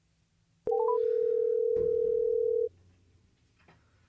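Telephone call tone over the studio line as an outgoing call rings through: a click and three quick rising notes, then one steady tone lasting about two seconds that cuts off. A soft knock comes partway through the tone.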